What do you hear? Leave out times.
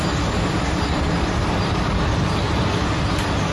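Steady low background hum and rumble.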